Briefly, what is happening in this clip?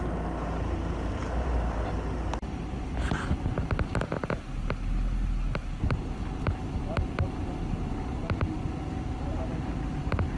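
Low steady rumble of motor vehicle engines.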